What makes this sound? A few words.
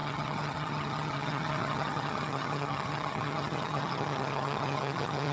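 truck engine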